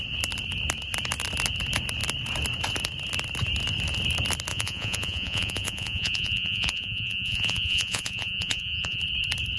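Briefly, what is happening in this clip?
A dense chorus of spring peepers, their high peeps blending into one continuous shrill ring.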